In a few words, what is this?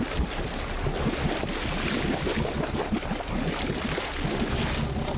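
wind and water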